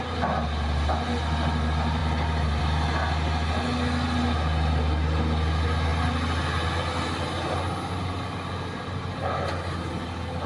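Kobelco hydraulic excavator's diesel engine running steadily under load as it swings and loads fill soil into a dump truck, a deep even drone with a few brief knocks.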